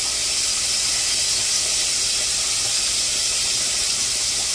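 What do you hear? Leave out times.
Kitchen faucet running steadily into a stainless steel sink as chopped cabbage is rinsed in a bowl of water.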